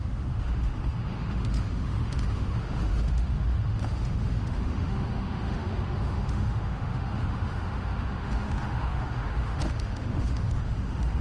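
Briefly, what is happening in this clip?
Wind rumbling on the microphone of a moving bicycle, with road and traffic noise.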